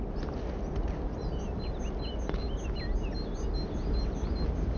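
Small songbirds singing: a quick run of short, high chirps and little whistled glides from about a second in until near the end, over a steady low background noise.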